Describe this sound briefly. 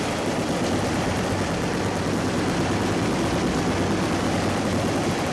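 Massed machine-gun fire.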